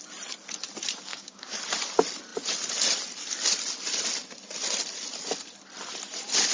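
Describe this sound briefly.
Packaging crinkling and rustling in irregular bursts as it is handled and pulled off, with a few light knocks.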